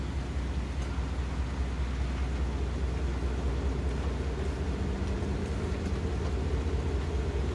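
GE Dash 9-44CW diesel locomotive running as it approaches at the head of a train: a steady low rumble that grows slightly louder as it nears.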